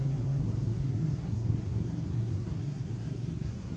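Steady low rumble with an even hiss above it, with no distinct sounds standing out.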